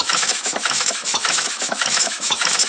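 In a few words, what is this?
stationary engine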